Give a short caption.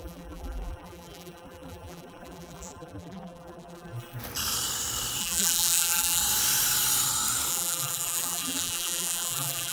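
Garden hose spray nozzle hissing as water sprays onto the soil and leaves of a raised garden bed.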